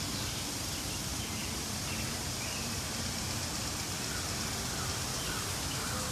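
Lawn sprinklers spraying: a steady, even hiss of water with a low rumble underneath.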